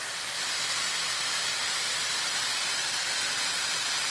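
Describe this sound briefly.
Milling machine spindle running as an end mill cuts a keyway in a motor shaft, under the steady hiss of an air mist coolant sprayer and a low motor hum.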